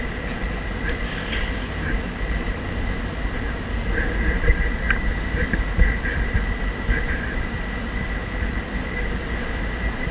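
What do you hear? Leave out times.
Steady low rumble of outdoor ambience and wind on the microphone of a walking, gimbal-mounted action camera, with a constant thin high whine.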